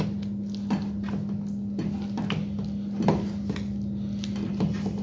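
Wooden masher (ghotna) pressing and stirring boiled chicken and chana dal in an aluminium pressure cooker: soft squelching with irregular knocks of wood against the pot, the loudest a little over three seconds in. A steady low hum runs underneath.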